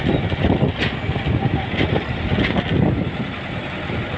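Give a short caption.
A vehicle driving, heard from on board: steady, loud engine and road noise with wind buffeting the microphone.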